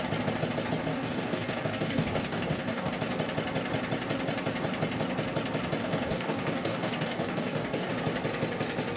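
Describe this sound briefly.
Inboard engine of a small wooden riverboat running steadily under way, heard from inside the cabin as a loud, fast, even beat of engine strokes.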